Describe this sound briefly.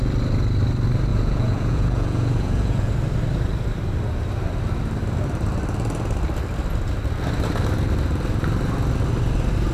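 Light road traffic: small motorcycle engines running at low speed as they pass close by, over a steady low rumble.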